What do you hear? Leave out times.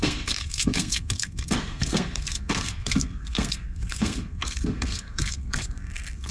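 Wet clay and straw squelching and slapping as bare hands press and smooth it onto the inside wall of a metal bucket oven: a quick, irregular run of short wet smacks.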